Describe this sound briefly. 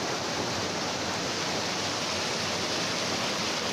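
Fast forest stream rushing and splashing over rocks.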